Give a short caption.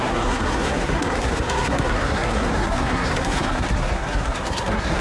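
Sur-Ron electric dirt bike riding on loose dirt: a steady rush of wind and tyre noise with a faint motor whine, and a few short clicks of stones or ruts late on.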